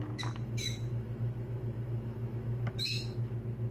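A few short, high-pitched squawking calls, like a bird's: two near the start and a louder one about three seconds in. They sit over a steady low hum.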